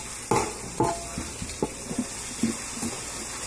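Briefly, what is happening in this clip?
Knife knocking and scraping on a cutting board as a large fish is cut.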